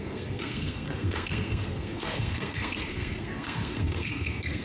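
Badminton rally: a quick, uneven run of sharp racket strikes on the shuttlecock, roughly one every half second, over steady noise in a large hall.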